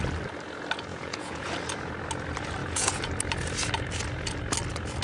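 An engine running with a steady low hum, with scattered sharp clicks and ticks over it.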